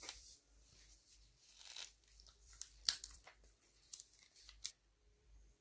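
Painting materials handled on paper: several short scratchy rustles and scrapes, the loudest about three seconds in, and a sharp click near the end.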